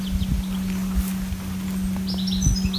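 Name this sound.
nestling birds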